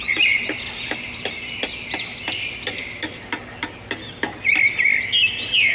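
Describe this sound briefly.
Songbirds singing throughout in quick, rising chirps repeated over and over.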